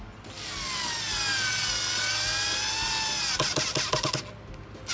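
Cordless drill run into a wooden board: the motor's whine sinks in pitch as it bites, rises slightly and stops, then comes a quick run of clicks and knocks, and a second short burst of the drill near the end.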